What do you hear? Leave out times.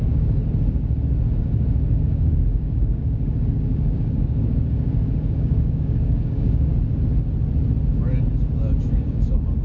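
Steady low road and engine rumble inside the cabin of a moving car, with a few faint short sounds over it.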